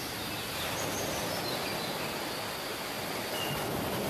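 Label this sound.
surf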